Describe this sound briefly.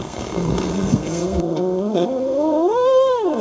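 A cat meowing.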